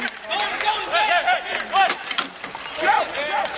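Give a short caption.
Players' voices calling out on an outdoor street hockey rink, with frequent sharp clacks of hockey sticks and ball on the pavement and boards scattered throughout.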